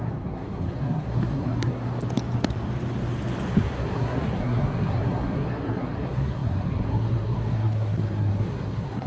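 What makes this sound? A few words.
traffic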